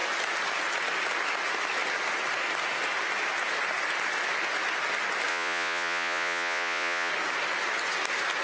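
Audience applauding steadily, a dense, even clapping with no break.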